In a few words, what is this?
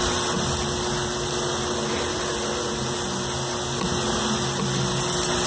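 mains hum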